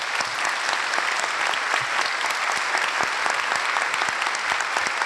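A large audience in an assembly hall applauding, a dense, steady clapping that holds its level throughout.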